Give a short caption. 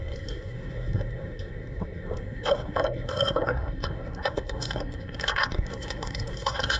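Underwater, riverbed stones and gravel clacking and knocking irregularly as a gold dredge's suction nozzle is worked into the bottom by hand, over a faint steady hum.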